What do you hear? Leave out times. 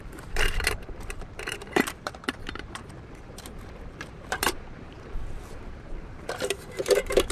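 Aluminium pots, lids and pan of a Trangia cook set clanking, clinking and scraping against each other as they are taken apart and set down.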